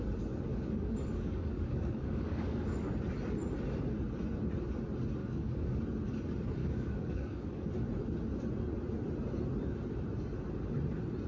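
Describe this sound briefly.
Seoul Metro Line 4 electric train running at speed, heard from inside the carriage: a steady low rumble of wheels and running gear on the rails.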